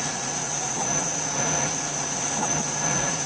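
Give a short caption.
Metal lathe running under power, turning a steel part, a steady gear whine with several held tones.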